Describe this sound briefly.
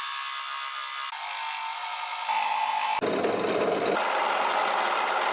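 Scroll saw running and cutting thin wood with its fine reciprocating blade: a steady motor hum and buzz whose tone shifts abruptly several times.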